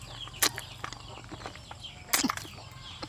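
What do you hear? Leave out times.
Close-miked mouth sounds of eating by hand: chewing and wet lip smacks as fingers are sucked clean.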